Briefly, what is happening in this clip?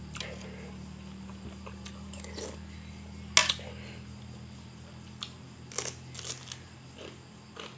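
A man eating with a spoon from a ceramic soup bowl: chewing and mouth noises with scattered sharp clicks.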